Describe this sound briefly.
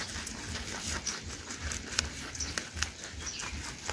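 Rabbits chewing and tearing carrot tops and leafy greens close up: a steady run of quick, crisp crunches and leaf rustles.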